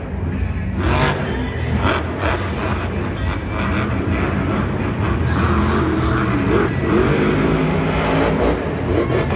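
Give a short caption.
Monster Energy monster truck's supercharged V8 engine revving hard in repeated surges, its pitch climbing and falling as it drives and jumps, with a few sharp bangs.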